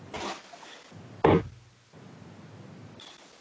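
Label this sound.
dartboard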